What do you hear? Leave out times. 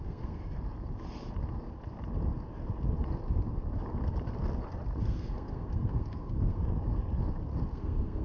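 Mountain bike descending a dirt singletrack at speed.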